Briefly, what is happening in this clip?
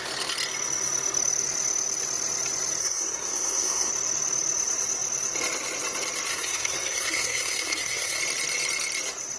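Milling machine spindle running a long end mill slowly down into a stud hole of a Cosworth 200 engine block, a steady machining noise with a high-pitched whine.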